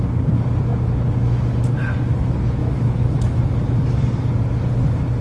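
Steady low room hum with a faint background hiss, broken only by two faint clicks about one and a half and three seconds in.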